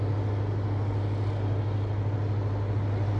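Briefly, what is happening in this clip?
Large engine running with a steady, unchanging low drone.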